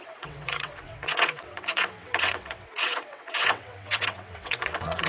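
Hand ratchet and socket clicking in short runs of strokes as a bolt is run in, a few clicks a second with brief pauses between runs.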